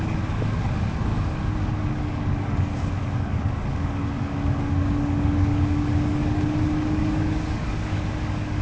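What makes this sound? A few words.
car engine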